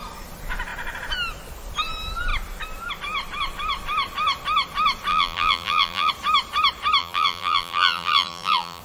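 A bird calling: a few separate calls, then a steady run of short repeated notes, about four a second, lasting several seconds.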